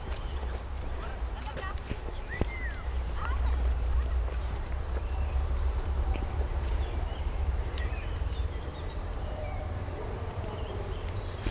Lockdown SoundWalk @ the park, Lisboa, Portugal - Lockdown SoundWalk @ the park
Small soundwalk recording, can hear bikes, people talking and a mobile masse being transmitted outsite with Mozarts requiem as soundtrack. Recorded in bagpack situation (AB stereo config) with a pair of 172 primo capsules into a SD mixpre6.